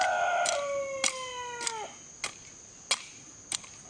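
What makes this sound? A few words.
rooster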